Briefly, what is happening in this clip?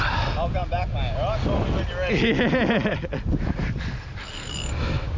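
Steady wind rumble buffeting the microphone out on open water, with sea washing along the side of the boat's hull. Indistinct voices call out now and then.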